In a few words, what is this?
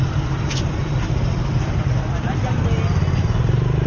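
motorcycle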